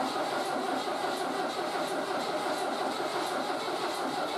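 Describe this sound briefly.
Leyland 270 tractor's diesel engine running steadily with an even, pulsing clatter, newly back in service after an engine repair.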